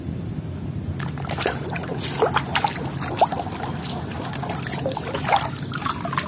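Water sloshing and splashing in a plastic basin as a plastic toy is scrubbed clean by hand, with irregular splashes and drips.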